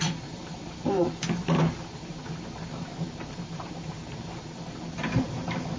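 A few sharp clicks and knocks from a frying pan and a gas stove's burner knob being handled, the loudest about one and a half seconds in and a quick cluster near the end, over a faint steady hum. A short murmur of the voice about half a second in.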